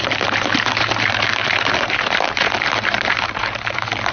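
Liquid sloshing and splashing inside a capped plastic water bottle as it is shaken hard to mix in drink powder: a fast, uneven run of sloshes.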